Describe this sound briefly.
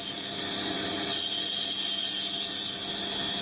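Pégas fine-cut band saw running and cutting through a thick block of wood, with a vacuum cleaner running alongside for dust extraction. A steady high whine throughout.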